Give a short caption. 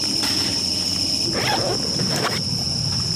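Steady, high-pitched chorus of night insects such as crickets, with scattered clicks and rustles from camping gear being handled.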